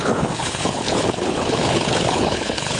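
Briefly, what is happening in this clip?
Mini bike's small engine running under throttle while riding, mixed with wind noise on the helmet-mounted microphone. The sound dips briefly a few times as the throttle eases off.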